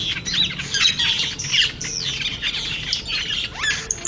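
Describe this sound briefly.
Cucak keling birds calling: a busy, unbroken run of quick chirps and chattering.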